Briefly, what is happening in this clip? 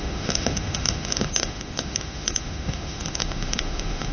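Wood campfire crackling, with irregular sharp pops and snaps scattered through.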